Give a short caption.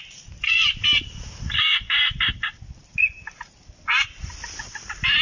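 Ducks calling: repeated short runs of quick, high, nasal quacking notes, burst after burst, with low rumbling underneath at times.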